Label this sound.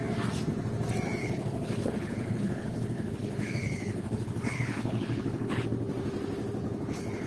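crow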